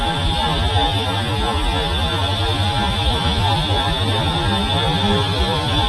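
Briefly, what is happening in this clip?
Compressed-air gravity-feed spray gun hissing steadily as it sprays red paint onto a scooter's metal leg-shield panel, with a low rumble underneath.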